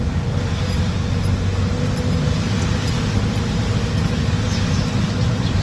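Cabin noise of a moving car: engine and tyre noise heard from inside, a steady low rumble with a faint even hum above it.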